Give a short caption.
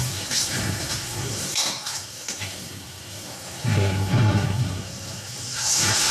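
A flat metal spatula scraping and stirring a thick, sizzling spice masala around an iron kadhai. The masala has had a splash of water added so it won't stick. The stirring comes in three spells.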